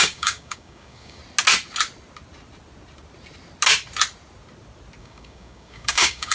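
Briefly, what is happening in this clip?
Staples being driven through grill cloth into the wooden baffle board of a Marshall 4x12 speaker cabinet.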